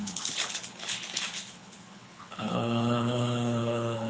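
Paper Bible pages rustling as they are leafed through, then an elderly man's long, steady, hesitant "uhhh" held for about two seconds while he searches for the verse.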